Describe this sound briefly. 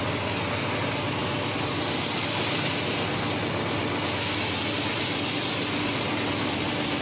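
Train's diesel locomotives running, a steady engine drone with a constant hum.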